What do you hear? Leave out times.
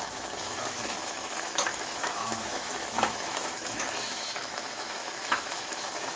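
Noodle soup simmering in a pot with a steady bubbling hiss while wooden chopsticks stir and lift the noodles, clicking against the pot now and then.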